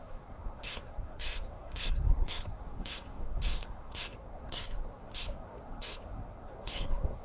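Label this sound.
ratchet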